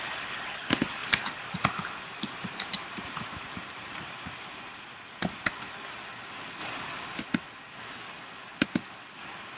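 Computer keyboard keys clicking in short quick runs and scattered pairs, over a steady hiss.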